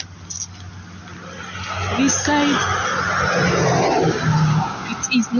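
A car overtaking close by on the road, its engine and tyre noise swelling over about two seconds and then fading as it drives away.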